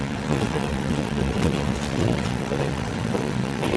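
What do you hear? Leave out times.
Running noise heard inside a 485-series electric express train car at speed: a steady low rumble of wheels on rail. Sharp clicks come through now and then.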